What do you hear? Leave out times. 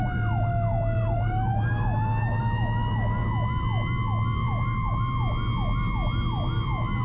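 Fire truck sirens sounding while driving.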